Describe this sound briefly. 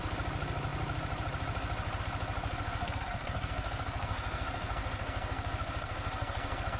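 Yamaha Exciter 155 VVA's single-cylinder 155 cc engine idling steadily at a standstill, picked up by a microphone placed close to the engine.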